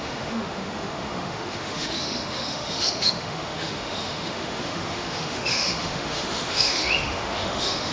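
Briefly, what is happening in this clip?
A flock of birds in the treetops, giving many short, high chirps and calls over a steady outdoor hiss.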